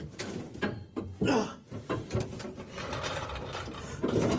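Irregular clicks, knocks and scraping of metal as a fuel tank and its straps are worked up into place under a truck, with a louder stretch of scraping near the end.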